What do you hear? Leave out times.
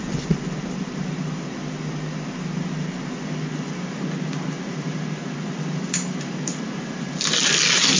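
Sheet of reflective insulation crinkling and rustling as it is handled and pushed into a toaster oven's metal body, in bursts after a quiet start, with scattered knocks. Later comes a heavy low rumble and more rustling, the loudest part, as the oven is handled on the desk.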